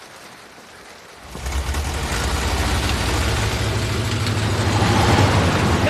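A car engine starting up about a second in and running with a steady low rumble that grows gradually louder. Light rain hiss before it starts.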